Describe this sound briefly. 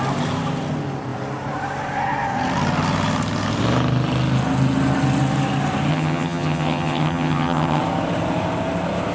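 Several racing cars going through a chicane, their engines rising and falling in pitch as they brake and accelerate, with tire squeal as they turn.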